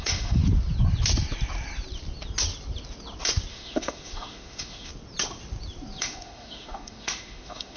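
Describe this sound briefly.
Palm fruits being plucked by hand from cut oil-palm bunches.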